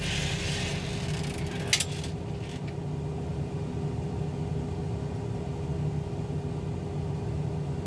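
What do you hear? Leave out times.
Engine of a forklift-type loader idling steadily with a low hum.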